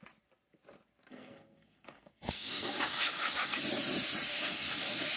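Compressed-air blow gun blasting hay chaff and dust out of a baler knotter: a loud, steady hiss that starts abruptly about two and a half seconds in, after a few faint handling clicks.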